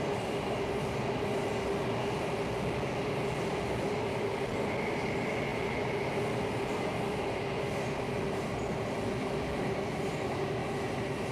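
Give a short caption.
Running noise of an MRT train heard from inside the carriage: a loud, steady rumble of wheels on rail with a steady whine.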